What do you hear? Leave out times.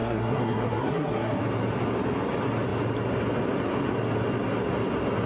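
Steady roar of an airliner cabin in flight, engine and airflow noise with a low hum underneath.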